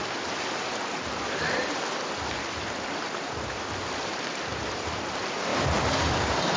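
Steady rushing of whitewater through an artificial slalom channel, with wind buffeting the microphone in uneven low rumbles. About six seconds in, the noise swells sharply louder.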